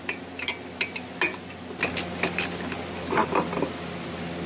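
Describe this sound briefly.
A hand wrench on the brake master cylinder's mounting nuts, giving irregular metal clicks and clinks over a steady low hum.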